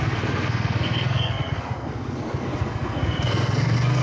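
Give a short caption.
Motorcycle engine running as it rides through shallow floodwater, under a steady hiss of tyres and spray on the wet road.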